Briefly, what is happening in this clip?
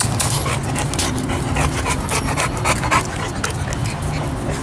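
Bullmastiff puppies panting and now and then whimpering, over many short clicks and scuffs.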